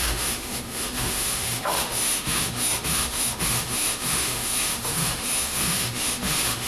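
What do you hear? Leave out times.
Stiff-bristled brush scrubbing back and forth on a textured non-skid fiberglass boat deck in rapid, even strokes, working adhesive remover into spray-adhesive residue.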